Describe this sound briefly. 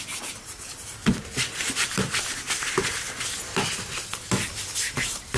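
Hands working bread dough on a floured wooden board: irregular soft thumps and pats as pieces of dough are slapped and pressed on the wood.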